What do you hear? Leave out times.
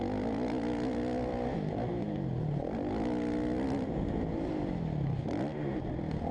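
Motocross bike engine heard from the onboard camera, revving up and dropping back again and again as the rider goes through corners and over jumps. It sounds muffled, with little above the low and middle range.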